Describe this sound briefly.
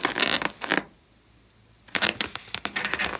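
Slime-filled rubber balloons squeezed and snipped open with scissors, the slime squirting and spilling out of them.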